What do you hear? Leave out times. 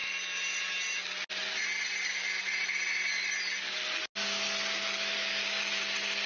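Electric angle grinder grinding a sheet-metal propeller blade, running steadily with a few brief breaks.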